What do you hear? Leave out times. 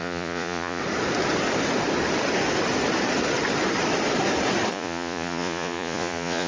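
Rushing whitewater of a small mountain stream pouring over rocks into a plunge pool.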